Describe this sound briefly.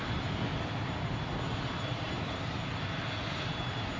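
Airbus A320neo (A320-251N) CFM LEAP-1A turbofans running as the airliner taxis.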